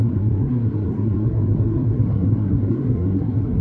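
Steady low cabin rumble inside a Boeing 737 MAX 8 in flight: airflow over the fuselage and the CFM LEAP-1B turbofan engines, heard from a window seat.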